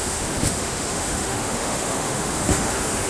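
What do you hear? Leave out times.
Surf breaking and washing up a beach, with wind blowing across the microphone.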